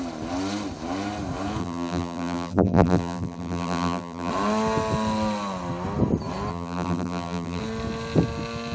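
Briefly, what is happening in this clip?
Engine of an Edge 540 radio-controlled aerobatic model plane running in flight, its pitch rising and falling over and over.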